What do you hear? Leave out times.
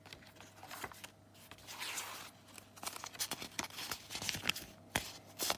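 Paper pages and card tags of a handmade junk journal being handled and turned: scattered rustling, crinkling and light taps.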